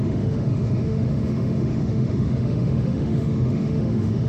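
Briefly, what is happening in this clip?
Steady cabin noise of a jet airliner in flight, heard from a window seat over the wing: the engines and rushing air make a loud, even rumble with a faint steady whine above it. The aircraft is descending.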